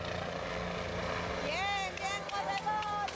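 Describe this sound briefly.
Spectators shouting drawn-out cheers of encouragement.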